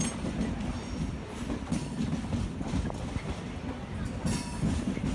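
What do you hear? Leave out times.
Electric suburban local train running at speed, heard from the open coach doorway: a steady low rumble with irregular sharp wheel clacks as the wheels cross rail joints and points.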